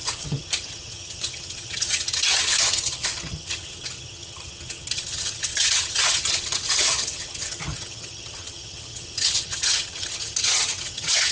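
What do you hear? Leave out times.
Foil trading-card pack wrappers being torn open and crinkled by hand, in repeated bursts of crackling with short pauses between. A faint steady low hum runs underneath.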